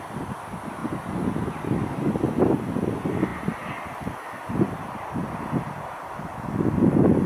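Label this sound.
wind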